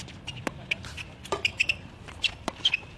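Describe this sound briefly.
A tennis rally on a hard court: sharp pops of the ball being struck and bouncing, mixed with short high squeaks of sneakers on the court surface.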